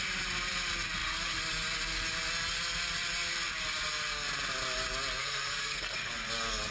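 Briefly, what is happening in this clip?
Kart's two-stroke engine heard onboard, running hard at high revs with its pitch wavering up and down through the corners.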